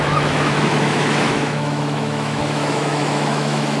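Small ocean waves breaking and washing up on a sandy beach, a steady rushing hiss, with a low steady hum underneath.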